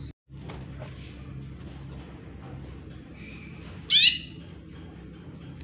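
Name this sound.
canary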